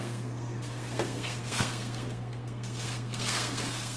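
Kitchen handling noises over a steady low hum: a few brief scrapes and rustles, with a longer hissing scrape a little past the middle.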